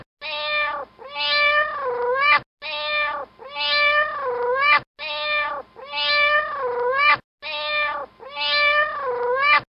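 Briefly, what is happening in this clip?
Looped soundtrack of cat meows.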